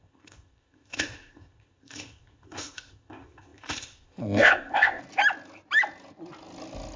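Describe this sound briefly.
Car horn honked in a run of short honks.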